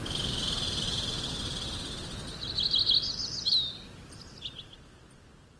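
Small songbird in a nature ambience: a sustained high trill, then a quick run of high, sliding chirps about two and a half seconds in, the loudest part, and a few short chirps after. The whole ambience fades out toward the end.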